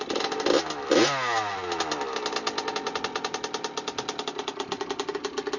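1984 Yamaha YZ80's two-stroke single-cylinder engine idling with a steady rapid beat. It is blipped twice about half a second in, and the revs fall back to idle.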